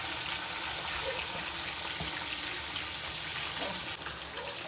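A metal spoon stirring wet, yogurt-marinated chicken pieces in a metal pan: wet squelching and scraping over a steady hiss, a little quieter about four seconds in.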